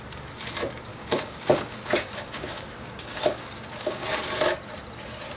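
Kitchen knife sawing through the crisp panko crust of a freshly fried chicken cutlet: a scattered series of short crunches and crackles, thickest near the middle and near the end.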